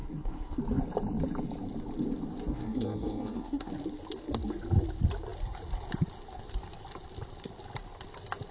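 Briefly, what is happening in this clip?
Muffled underwater sound picked up by a submerged camera: water moving and gurgling, dotted with many small clicks and crackles.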